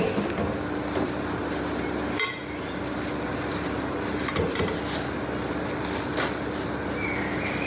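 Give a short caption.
Plastic wrapping rustling and metal parts clinking as wrapped parts of a charcoal grill are unpacked from a cardboard box.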